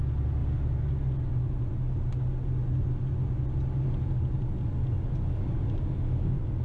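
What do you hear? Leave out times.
Diesel engine of a loaded Western Star dump truck running under way, heard from inside the cab.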